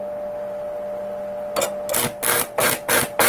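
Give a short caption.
A 100 V household AC arc welder's stick electrode is scratched against a steel plate to strike an arc.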